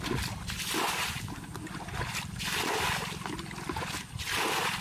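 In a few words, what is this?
water splash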